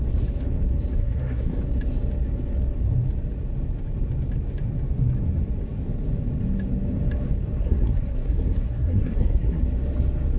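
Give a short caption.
Haval Jolion crossover driving uphill, heard from inside the cabin: a steady low drone of engine and tyre noise with a faint steady tone above it.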